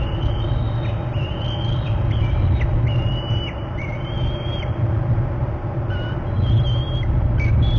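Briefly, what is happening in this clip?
Bald eagle calling.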